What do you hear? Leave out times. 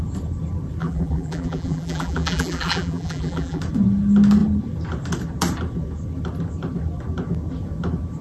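Several people typing on laptop keyboards, with quick irregular key clicks overlapping.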